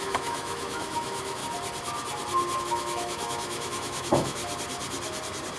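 Pencil shading on drawing paper: the graphite point rubs back and forth in fast, even scratching strokes, filling an area with tone. A soft knock sounds once, about four seconds in.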